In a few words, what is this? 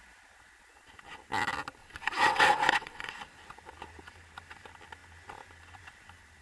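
wind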